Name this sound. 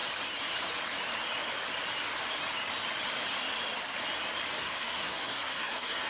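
insects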